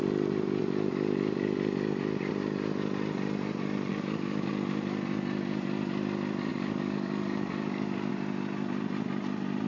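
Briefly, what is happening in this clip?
Kawasaki ZXR250 sportbike engine, freshly rebuilt, idling steadily through its silver slip-on exhaust silencer.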